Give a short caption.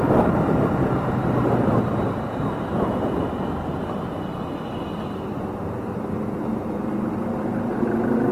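Motorcycle riding along the road at speed.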